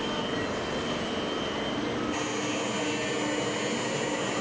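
Stepcraft Q.408 CNC router's spindle running at 18,000 RPM while a 60-degree carbide V-bit cuts a chamfer in MDF: a steady whine over an even hiss. The pitch of the whine shifts about halfway through.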